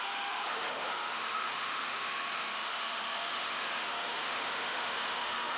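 100cc two-stroke kart engine running hard at high revs, a continuous buzzing drone, with a brief break in the note about half a second in.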